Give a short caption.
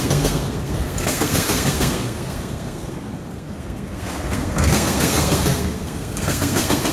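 Freight train of autorack cars rolling past close by: steel wheels clattering on the rails.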